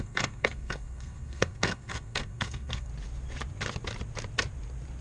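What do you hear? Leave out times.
Tarot deck being shuffled by hand.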